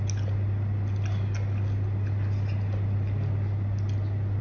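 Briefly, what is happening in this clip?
Close-up chewing and small wet, crunchy mouth clicks of a person eating a spicy pounded santol and fresh-shrimp salad. A steady low electrical hum runs underneath.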